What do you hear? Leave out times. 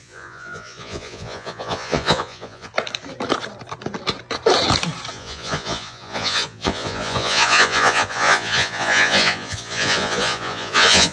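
Foil-wrapped trading-card packs and their cardboard box being handled.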